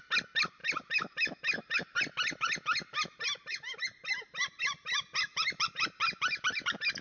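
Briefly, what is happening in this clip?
White-tailed eagles calling.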